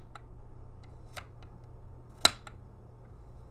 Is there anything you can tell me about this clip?
Sound effects > Objects / House appliances
A vacuum cleaner clicking and sliding from low carpet to plush carpet.